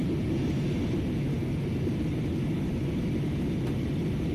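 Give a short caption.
Cabin noise of a jet airliner in its climb, heard from a window seat: the engines and rushing air make a loud, even low rumble with a faint steady high whine over it.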